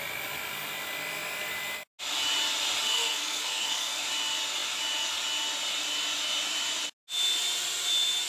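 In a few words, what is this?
hand mixer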